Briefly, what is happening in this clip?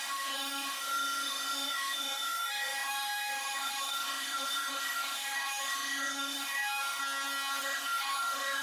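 Handheld power tool running at a steady, even whine while sanding down the damaged aluminium skeg of an outboard motor's lower unit, with the rasp of abrasive on metal.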